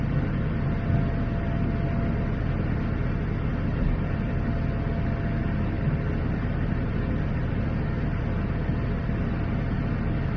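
Cabin noise of a Boeing 787-9 climbing after takeoff: the steady, low-heavy sound of the engines and airflow, heard from a window seat beside the engine, with a faint steady tone running through it.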